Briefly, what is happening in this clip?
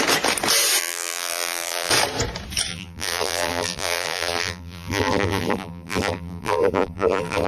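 Rapid hard clicks and clacks of cosmetic cases and bottles being set down and shifted in clear acrylic organizer drawers.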